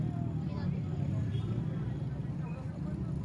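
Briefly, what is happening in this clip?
Busy city street.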